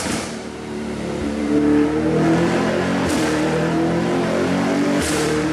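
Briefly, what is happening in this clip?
Stage 2 tuned Audi RS6's twin-turbo V8 on an extreme exhaust, revved while the car stands still.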